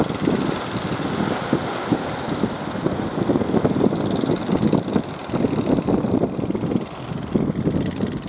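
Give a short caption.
Steady rushing of wind on the microphone mixed with sea water washing against a rocky shore, rising and falling irregularly.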